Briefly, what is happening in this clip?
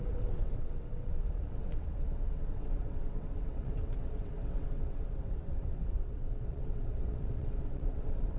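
Engine and road noise inside the cabin of a moving Ford: a steady low rumble with a droning hum over it.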